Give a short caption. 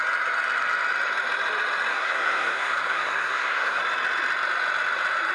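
Radio-controlled model MAN truck with an electric drive giving a loud, steady high-pitched whine from its motor and gears, with a little rattle under it.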